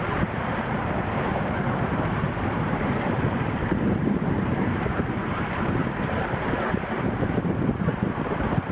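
A 5-inch gauge Sweet Pea live steam locomotive running along the track: a steady rush of exhaust and wheels on the rails, with wind on the microphone.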